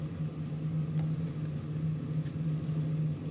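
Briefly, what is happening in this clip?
A steady low hum, with shrimp sizzling in butter in a frying pan and a few light taps of a wooden spatula on the pan.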